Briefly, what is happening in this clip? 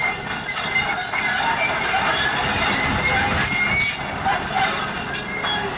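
Volvo tracked excavator working a ballast pile: its diesel engine and hydraulics run steadily.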